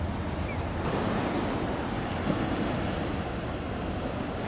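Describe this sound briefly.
Wind blowing across the microphone over the steady wash of waves.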